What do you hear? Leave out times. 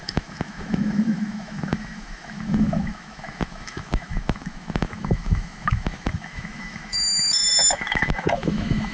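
Muffled underwater noise of a spearfisher swimming with a speargun: scattered sharp clicks and knocks of gear, and low, dull pulses of water moving past the camera.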